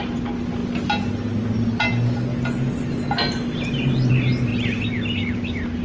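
Steel log arch clanking on the trailer as it is tipped upright: three sharp metallic knocks, each with a brief ring, about a second apart. Birds chirp a few seconds in, over a steady low hum.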